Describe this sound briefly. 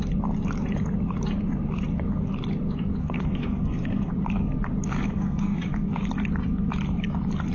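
Cat lapping water at a ceramic pet drinking fountain: a run of quick, irregular wet clicks from the tongue and the trickling water. Beneath them the fountain's pump hums steadily.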